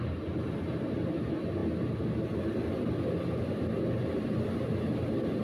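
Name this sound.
gas burner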